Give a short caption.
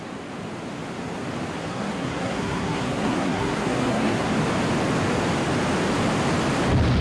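Rushing water roaring as it pours into a tunnel through opened floodgates.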